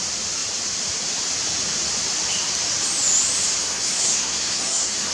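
Steady outdoor hiss of ambient noise, with a high, short chirping call repeated about every half second starting about three seconds in.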